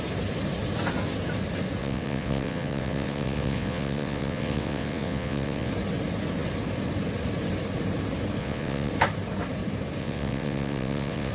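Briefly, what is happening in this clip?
Squid tentacles simmering in sauce in a lidded pan on a gas burner: a steady bubbling and sizzling, with four sharp ticks scattered through.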